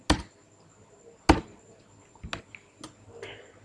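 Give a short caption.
Computer keyboard typing: single sharp keystrokes, about eight of them, irregularly spaced with pauses between.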